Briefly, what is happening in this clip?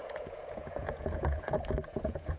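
Muffled underwater sound through a camera's waterproof housing: a steady drone of moving water with many scattered sharp clicks and low thumps.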